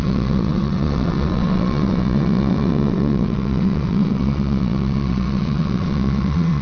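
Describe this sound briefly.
Carbureted Yamaha YZF-R1's inline-four engine running hard under way.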